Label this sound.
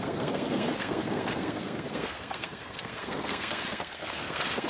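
wind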